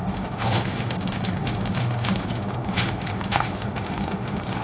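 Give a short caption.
Foil wrappers of Pokémon TCG booster packs crinkling and tearing as they are cut open and handled.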